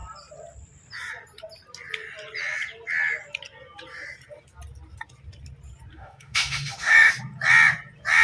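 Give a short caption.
Crow cawing.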